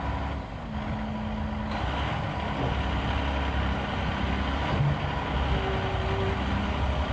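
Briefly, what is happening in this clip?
Cat 349EL excavator's C13 diesel engine running under load, with hydraulic whine tones that step up and down in pitch as the boom, stick and bucket are worked.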